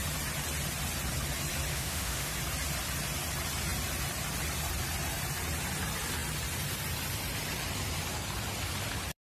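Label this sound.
floodwater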